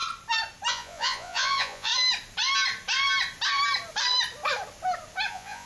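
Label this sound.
puppy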